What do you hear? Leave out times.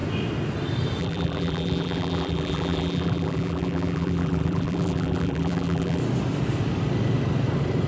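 Loud, steady motorbike and scooter traffic noise heard from a moving motorbike, with a low engine and road hum. Horns toot several times.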